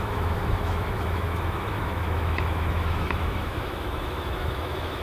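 John Deere 4240 tractor's six-cylinder turbo diesel engine running steadily under load while pulling a four-furrow plough, a constant low drone. Two short clicks come about two and a half seconds in, a little over half a second apart.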